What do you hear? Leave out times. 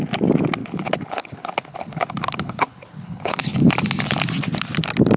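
A dog playing close by.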